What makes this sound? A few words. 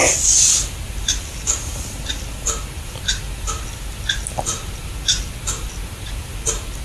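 clock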